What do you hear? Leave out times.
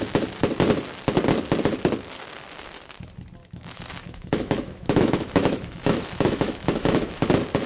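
Zena 'Snapte?!' fireworks cake (multi-shot box) firing, its shells bursting into red and gold stars with a dense, rapid run of bangs and crackles.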